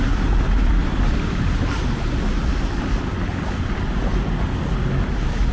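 Wind buffeting the microphone: a steady rushing noise with a heavy low rumble.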